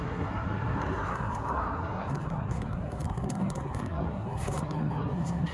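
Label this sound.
motor hum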